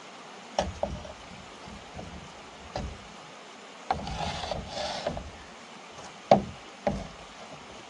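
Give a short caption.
A hand tool striking wood.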